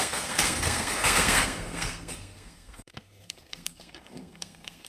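Plastic supermarket trolley rattling as it is pushed along, loudest in the first two seconds and then dying away; after a sudden cut, scattered light clicks.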